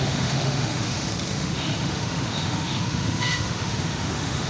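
Busy road traffic: steady engine and road noise from the motorcycles and cars, with a short horn beep a little past halfway.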